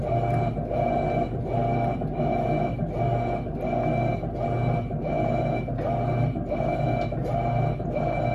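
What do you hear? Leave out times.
Electrolux LT12F 12 kg top-loading washing machine agitating a load in soapy water: a steady mechanical hum with a rhythmic sloshing of water and clothes as the agitator swings back and forth.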